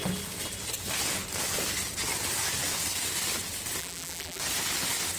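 Woven plastic sack rustling and crinkling as it is handled and rummaged through, with irregular crackles and scrapes.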